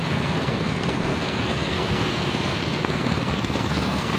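Steady loud rumbling rush of wind buffeting the phone's microphone, mixed with the drone of road traffic crossing the bridge deck.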